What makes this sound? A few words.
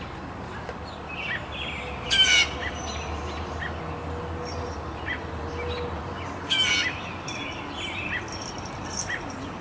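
blue jay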